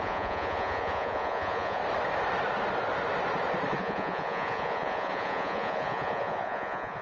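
Passenger train coaches passing close beneath at speed, a loud steady rush of wheels running on the rails, easing slightly near the end as the last coaches go by.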